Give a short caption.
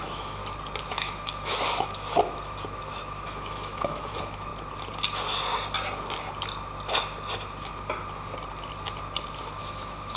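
Close-miked chewing of crispy fried pork belly (lechon kawali), with wet crunches and mouth clicks.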